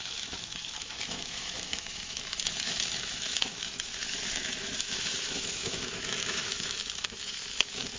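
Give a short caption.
Fat cap of a tomahawk steak crackling and sizzling as it is seared on the hot grates of a gas grill, with flames flaring under it. The sound is dense, steady and crackly.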